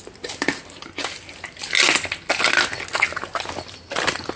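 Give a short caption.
Siberian husky chewing a raw chicken leg quarter.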